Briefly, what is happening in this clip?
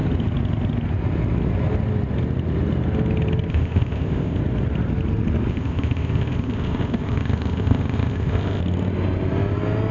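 Several motorcycle engines running together as a group sets off: a steady close engine rumble, with other bikes revving and pulling away, their pitch rising and falling.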